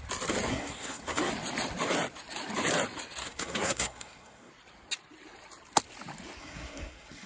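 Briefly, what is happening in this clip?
Rotten punk wood from a dead conifer cracking and splintering as it is broken apart by hand and cut with a hand saw, in a run of sharp snaps and saw strokes.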